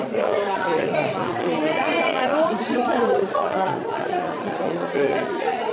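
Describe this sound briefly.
Several spectators talking over one another close by, a steady chatter of overlapping voices with no single clear speaker.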